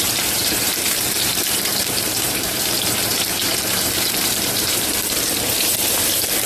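Breaded summer squash slices frying in hot oil in an iron wok: a steady sizzle with many small crackling pops.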